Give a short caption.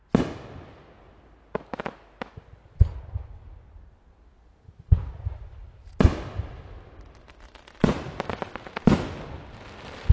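Aerial fireworks bursting overhead.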